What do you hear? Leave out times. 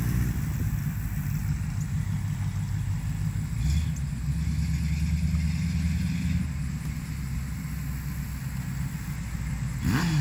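Low, steady diesel engine rumble of the freight train's approaching locomotives.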